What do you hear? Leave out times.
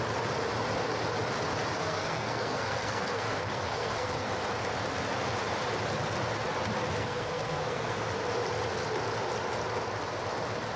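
Model Class 43 (InterCity 125) trains running on a model railway layout: a steady rattle and hum of wheels on the track and small motors.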